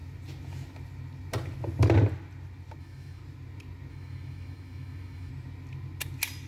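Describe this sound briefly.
Handling of speaker wire and hand tools on a workbench: a few scattered knocks and small clicks over a steady low hum.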